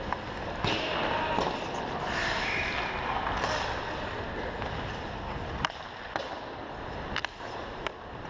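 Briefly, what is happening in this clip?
Ice hockey skates gliding and scraping on the rink ice, with a continuous rushing noise from skating past the camera. Several sharp clacks of sticks hitting pucks break through.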